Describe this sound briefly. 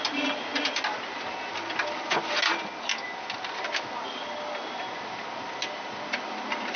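Scattered clicks and light knocks from hands working inside an HP Compaq desktop's case as the hard disk and its cables are reconnected.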